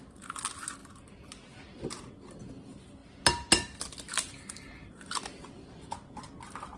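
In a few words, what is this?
egg cracking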